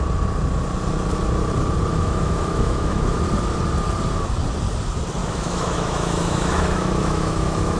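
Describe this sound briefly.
Motorcycle engine running steadily under way on a wet road, with wind and tyre noise. The rider takes the even running as a sign the bike, which had been stalling repeatedly, is behaving again.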